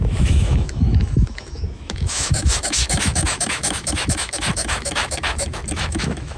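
Plastic trigger spray bottle pumped rapidly, a quick run of short sprays of water several a second, starting about two seconds in and stopping shortly before the end.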